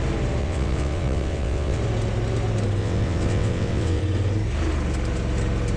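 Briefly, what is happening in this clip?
Honda Pioneer side-by-side's engine running at a steady speed while it drives.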